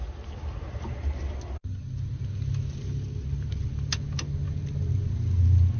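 A few small metallic clicks as a screwdriver turns the screws that hold a car's gauge cluster to the dash, over a low steady rumble that grows louder near the end.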